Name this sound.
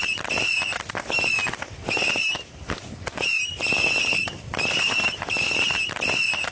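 firework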